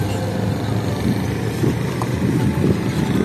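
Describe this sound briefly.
Small van's engine running as it drives slowly over a railway level crossing close by, a low steady hum.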